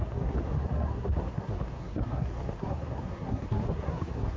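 Hurricane wind gusting hard across the microphone, a rough, uneven low rumble of buffeting, with one sharper crackle about two seconds in.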